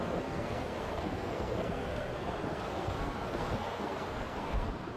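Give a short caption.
River water rushing over rocks in shallow rapids, a steady rush, with irregular low rumbles of wind buffeting the microphone.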